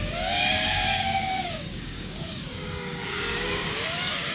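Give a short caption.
FPV freestyle quadcopter's brushless motors whining, heard from the pilot's position on the ground.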